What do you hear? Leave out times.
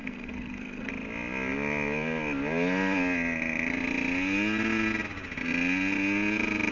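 Dirt bike engine under way, revving up and dropping back again and again, the pitch climbing with each pull of the throttle.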